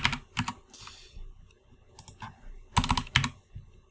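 Typing on a computer keyboard: a few short runs of key clicks as a word is typed.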